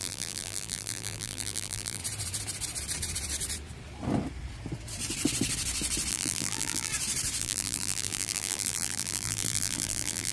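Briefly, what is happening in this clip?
Sandpaper rubbed by hand back and forth over a plastic car headlight lens to cut away the yellowed, stained surface.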